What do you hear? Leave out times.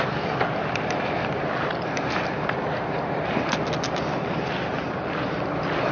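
Footsteps and rustling through grass and wood mulch while a basset hound is walked on a leash.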